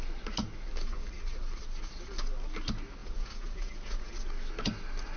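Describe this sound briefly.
A stack of football trading cards being flipped through by hand, one card sliding past the next: faint, irregular soft flicks and scrapes of card stock.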